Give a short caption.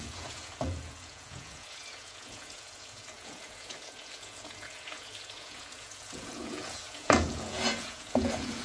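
Wooden spoon stirring thick watermelon halwa in a pan, scraping and knocking against the pan while the ghee-rich mixture sizzles softly.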